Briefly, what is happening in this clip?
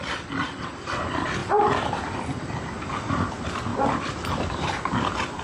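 Two dogs play-fighting, giving short yelping calls amid scuffling.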